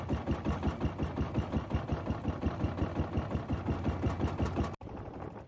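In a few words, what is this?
boat engine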